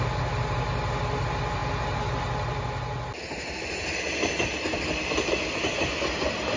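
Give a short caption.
A KiHa 120 diesel railcar idling at a station platform, its engine giving a steady low hum.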